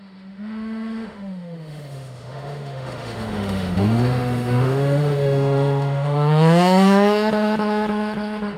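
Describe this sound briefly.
Rally cars passing one after another at speed, each engine revving up and dropping back through gear changes.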